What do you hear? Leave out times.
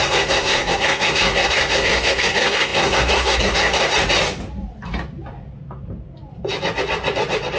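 Stiff-bristle brush scrubbing the sole of an Adidas Yeezy Boost 350 sneaker in rapid back-and-forth strokes, a dense scratchy rubbing.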